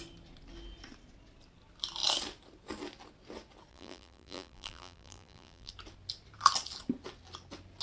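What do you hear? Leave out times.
A person chewing food with crunching bites.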